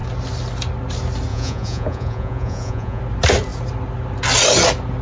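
Fabric being handled and torn into strips: soft rustling, a sharp snap about three and a half seconds in, then a half-second rip near the end.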